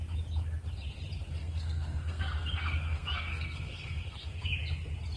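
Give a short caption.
Songbirds singing and chirping, many short repeated calls throughout, over a low steady rumble. A few faint clicks sound now and then.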